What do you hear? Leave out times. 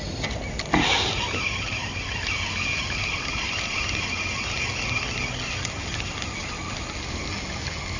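A lure being retrieved on a spinning reel just after a cast.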